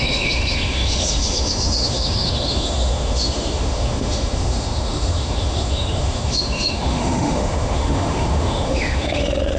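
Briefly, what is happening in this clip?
Wildlife ambience: birds chirping and singing throughout, with a few short, lower animal calls.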